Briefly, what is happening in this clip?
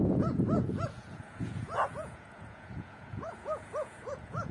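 A dog barking in short runs of three to five quick barks, with pauses between the runs.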